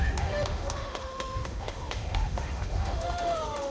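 Voices of passing people chatting, over a steady low rumble, with a few sharp clicks.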